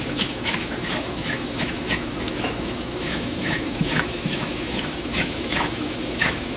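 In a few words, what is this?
fish scaler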